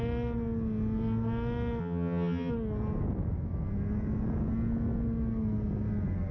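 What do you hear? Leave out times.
Snowmobile engine running hard through deep powder snow, its pitch holding high and dipping and rising again several times as the throttle is eased and reapplied.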